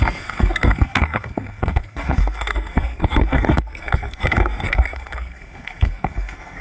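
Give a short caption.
Scuba regulator breathing heard underwater through a camera housing.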